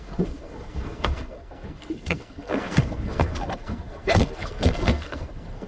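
Water slapping and splashing against the hull of a drifting boat in irregular knocks, over a low rumble of wind on the microphone.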